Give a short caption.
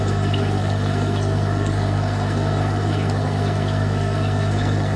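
Steady low hum of an aquarium pump, with faint water trickling and small ticks of bubbles or drips over it.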